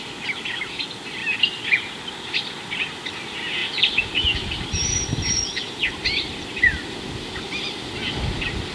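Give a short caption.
Many birds chirping and calling in short, scattered notes, with irregular low gusts of wind noise rumbling on the microphone.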